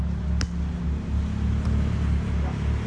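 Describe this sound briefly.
Loud, steady low rumble that flickers without a clear rhythm.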